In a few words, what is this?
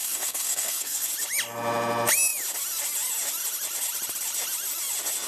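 cut-off tool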